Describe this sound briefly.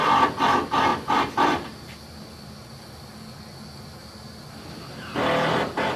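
Sewer inspection camera's push cable being pulled back out of a cast iron drain line in four short pulls. Each pull is a quick burst of rattling clicks, heard over a steady hum with a faint high whine.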